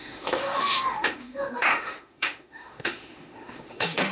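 A metal utensil clinking and knocking against a pot of boiled mantı dumplings, about five sharp clinks with the loudest a little under halfway through.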